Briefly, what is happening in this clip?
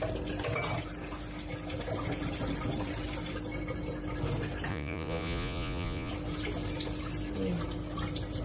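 Water running from a kitchen tap, with dishes and utensils clinking now and then over a steady low hum.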